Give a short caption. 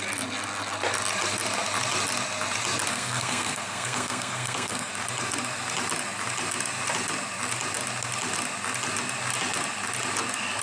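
IKEA SY sewing machine running with its covers stripped off, the exposed mechanism clattering steadily in a fast, even rhythm over a low motor hum.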